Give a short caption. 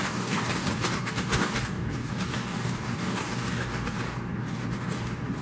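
Loose soil substrate (Zoo Med ReptiSoil) being poured and shaken out of a crinkling plastic bag into a glass terrarium.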